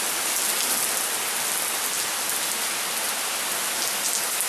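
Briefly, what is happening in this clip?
Heavy wind-driven summer rain pouring steadily, with low rumbles of thunder several times.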